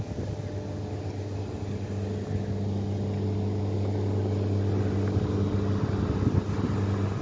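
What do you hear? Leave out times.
An engine running at a steady pitch, growing gradually louder.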